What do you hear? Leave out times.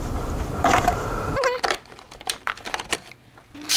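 Small clicks and clinks of hand tools and parts being handled in a car's engine bay.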